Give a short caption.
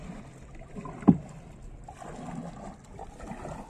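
Lake water lapping and sloshing against the hull of a wooden rowing boat as it moves.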